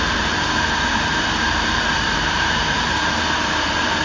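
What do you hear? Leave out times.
Steady background hiss with a faint, even hum in it; nothing starts or stops.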